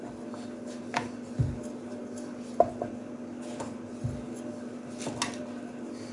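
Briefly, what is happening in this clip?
Wooden rolling pin on a wooden board as dough is rolled out: scattered knocks and clicks.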